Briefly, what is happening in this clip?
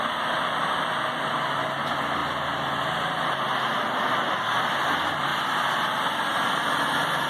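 Caterpillar 773F off-highway haul truck driving by, its C27 V12 diesel engine running with a steady drone.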